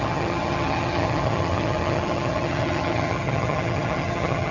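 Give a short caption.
Heavy diesel farm engine running steadily under load.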